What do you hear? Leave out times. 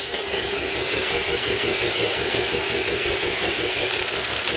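Belt-driven shingle mill running steadily, its drive engine and belts keeping up an even, fast mechanical beat.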